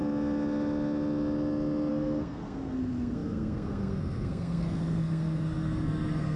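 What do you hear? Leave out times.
Swift DB4 race car's Toyota 4A-GE four-cylinder engine at full throttle, heard from on board with loud intake noise.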